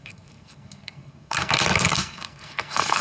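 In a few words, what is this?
playing cards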